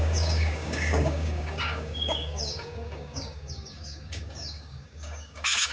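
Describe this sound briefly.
Sooty-headed bulbul (kutilang) chirping and calling from its cage in short high notes throughout.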